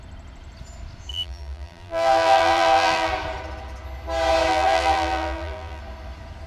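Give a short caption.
Freight train locomotive sounding its multi-chime air horn in six separate blasts of different lengths as it approaches and passes.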